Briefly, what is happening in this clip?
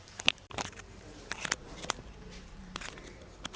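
Irregular clicks, knocks and rustles of bags and a phone being handled while someone moves about a small room.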